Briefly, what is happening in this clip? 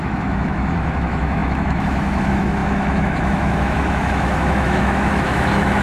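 Dresser motor grader's diesel engine running with a steady, heavy drone.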